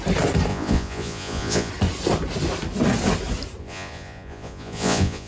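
Bodies and bare feet thudding and scuffing on foam grappling mats, with the loudest thud about half a second in, then softer scattered knocks and short breaths.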